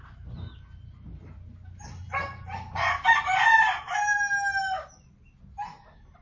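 A rooster crows once, starting about two seconds in: a loud crow of about three seconds that ends on a long held note, falling slightly in pitch.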